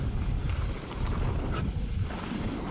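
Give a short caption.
Wind buffeting the microphone and tyre rumble as a Specialized Turbo Levo e-mountain bike rides fast down a dirt trail, with a couple of sharp knocks and clatter from the bike going over bumps.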